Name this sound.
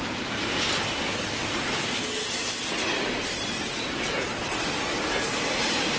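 freight train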